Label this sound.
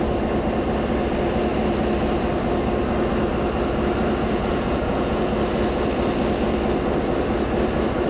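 diesel locomotive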